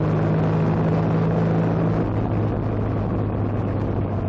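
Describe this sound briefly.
BSA A65's parallel-twin engine running, heard from the rider's seat.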